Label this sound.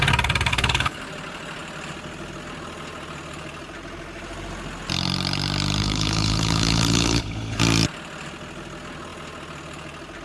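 truck engine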